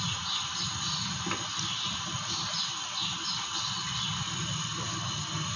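Thick black-eyed bean and chicken curry simmering in a large pot over a steady hiss, with a wooden spoon stirring through it in soft, irregular scrapes.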